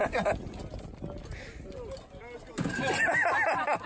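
A group of men laughing and talking, quieter through the middle, with a loud burst of laughter near the end.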